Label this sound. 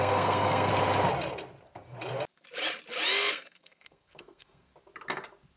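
sewing machine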